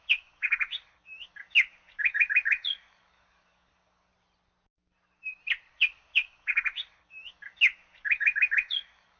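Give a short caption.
Bird chirping.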